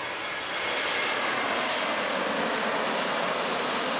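Airbus A321-200 jet airliner on landing approach passing low overhead with its gear down: loud, steady jet engine noise with a faint whine, swelling about a second in as it comes over.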